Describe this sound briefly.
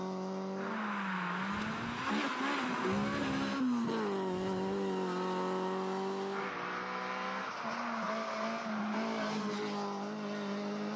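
Rally car engines running hard at high revs, the pitch dipping and climbing again and again with lifts and gear changes. The sound comes from several separate passes joined by sudden cuts.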